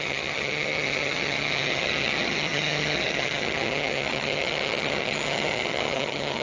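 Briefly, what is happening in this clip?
Street traffic heard from a moving bicycle.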